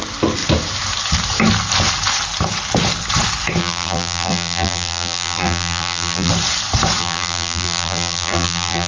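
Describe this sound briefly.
Minced beef and sliced onions sizzling in a non-stick wok while a wooden spoon stirs and scrapes through them, with many light clicks and knocks of the spoon against the pan.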